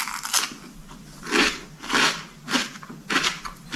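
A bite into a sesame crispbread spread with cream cheese, then crunchy chewing at about two crunches a second.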